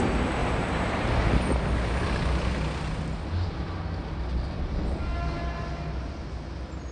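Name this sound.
traffic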